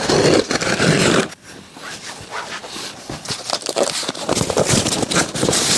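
Packing tape and cardboard tearing as a cardboard shipping box is opened, cut off suddenly a little under one and a half seconds in. After that come quieter rustling and scraping of cardboard as boxes inside are slid out.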